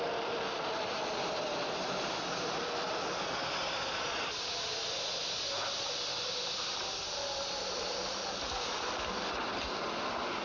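Steady noise of a railway train, which changes and drops slightly about four seconds in.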